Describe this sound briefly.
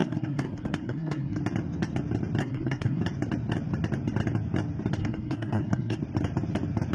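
Jawa/Yezdi two-stroke motorcycle engine idling steadily with a quick, even exhaust beat.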